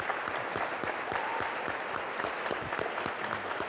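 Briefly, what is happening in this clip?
A room full of people applauding: dense clapping with some sharper, closer claps standing out.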